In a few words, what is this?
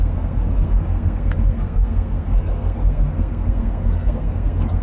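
computer mouse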